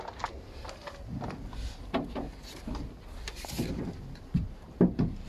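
Scattered knocks, bumps and rustling as someone climbs up the step into a truck cab, with a few louder knocks near the end.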